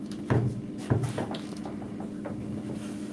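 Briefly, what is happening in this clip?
Steady low electrical hum of the room.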